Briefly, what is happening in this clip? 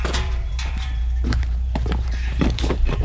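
Clanks and knocks of log handling: an aluminium loading ramp set down and a cant hook working a log.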